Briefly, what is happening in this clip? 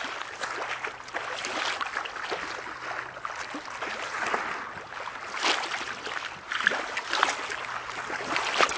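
Harbour water lapping and splashing against moored boat hulls and the quay, swelling and falling irregularly.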